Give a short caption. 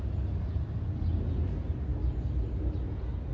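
Steady low rumble of outdoor ambience, with no distinct events standing out.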